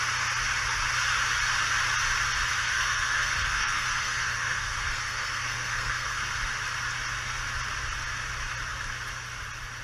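Large stadium crowd applauding, a steady wash of clapping that slowly fades over the last few seconds.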